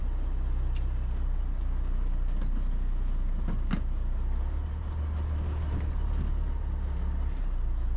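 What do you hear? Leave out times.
Caterpillar 3406B inline-six diesel of a cabover semi running under way, heard from inside the cab as a steady low drone with cab rattles and a few sharp clicks.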